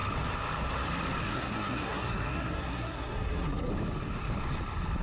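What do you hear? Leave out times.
Ford F-350 pickup's engine running as the truck drives away, a steady rumble with a faint steady whine over it.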